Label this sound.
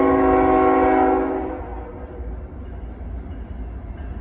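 train horn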